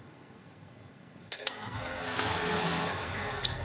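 Dead silence, then about one and a half seconds in a click and a faint steady hiss of room noise on a computer microphone, with another small click near the end.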